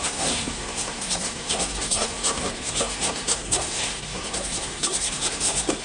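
A pen writing on a sheet of paper: faint, quick, irregular strokes of handwriting as a line of words is written out.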